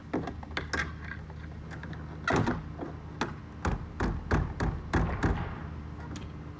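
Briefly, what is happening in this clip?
Hollow plastic knocks and clatter of vinyl fence pickets and a top rail slat being handled and pushed into place by hand, in irregular sharp knocks.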